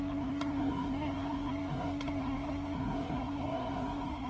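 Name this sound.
hum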